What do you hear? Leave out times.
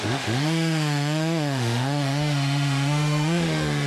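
Two-stroke chainsaw.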